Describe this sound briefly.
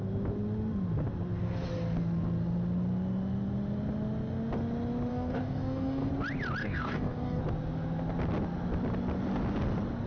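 Motorcycle engines running at road speed under heavy wind noise on the microphone.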